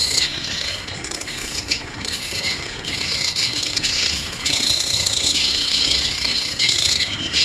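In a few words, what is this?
robot motor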